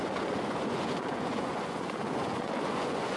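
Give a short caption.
Navy MH-60 Seahawk helicopter hovering close by, its rotor and turbine engines running loud and steady.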